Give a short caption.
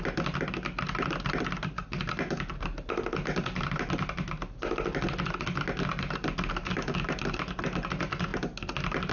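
Keychron K12 60% hot-swap mechanical keyboard typed on fast and continuously: a dense stream of key clacks broken by a few brief pauses, from the stock board with its hollow, unfoamed case.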